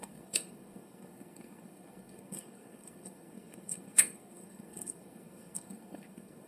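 Eating a blue crab boil: quiet chewing and handling of crab, with a few sharp clicks and cracks, the loudest about three and a half seconds in.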